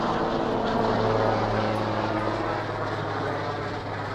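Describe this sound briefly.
Swiss Army Super Puma, a twin-turbine military helicopter, flying overhead.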